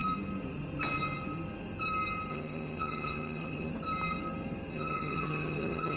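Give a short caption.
Steel roller shutter door running in its guides.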